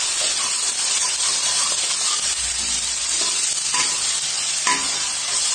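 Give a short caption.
Ground onion and ginger-garlic paste sizzling steadily in hot oil in a stainless steel pan, with a steel spoon clinking and scraping against the pan as it is stirred.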